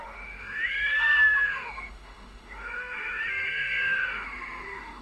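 Cats yowling in an aggressive standoff: a sudden sharp burst just after the start, then two long, drawn-out wavering yowls, the second beginning about two and a half seconds in.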